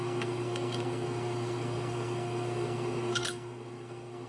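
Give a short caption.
Small injection moulding machine humming steadily with a low, even drone.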